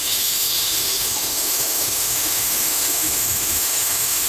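Steady hissing sizzle from an enamel pot of cooked rice and fried chicken pieces heating on the stove, setting in sharply under half a second in and holding level.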